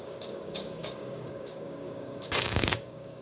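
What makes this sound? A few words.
welding arc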